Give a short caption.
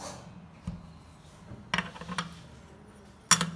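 A metal drain strainer being pressed and twisted by hand into the outlet of a stainless steel sink: intermittent scraping and rubbing of metal on metal, broken by several sharp clicks.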